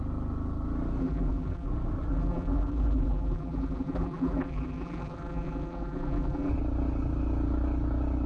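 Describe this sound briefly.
Yamaha MT-15's 155 cc single-cylinder engine pulling the bike uphill on a rough path.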